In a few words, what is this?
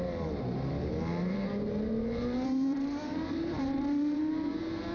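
motorcycle engine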